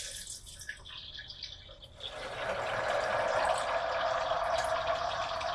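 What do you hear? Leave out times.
Water poured from a pitcher into a blender jar of soaked soybeans, in two stretches.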